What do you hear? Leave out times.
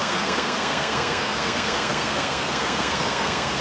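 Small mountain-stream waterfall pouring into a rocky pool: a steady, unbroken rush of water.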